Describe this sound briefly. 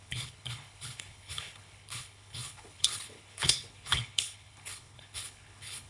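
Velcro brush raked hard, over and over, through the dubbing-brush fibres of a streamer fly to pick them out.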